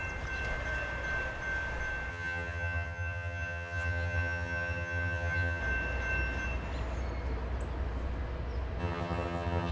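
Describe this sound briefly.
Norfolk Southern GE AC44C6M diesel locomotive approaching with a low steady rumble, sounding its air horn in the grade-crossing pattern.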